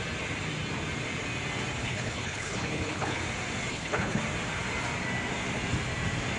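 Moving escalator heard while riding it: a steady mechanical rumble and hiss, with a couple of faint clicks a little past the middle.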